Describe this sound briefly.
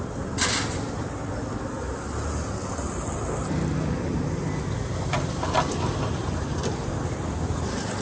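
Steady rumble of street traffic, passing vehicles.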